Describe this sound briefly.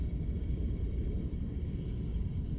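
Steady low rumble of a car heard from inside the cabin: engine and road noise of a Nissan car.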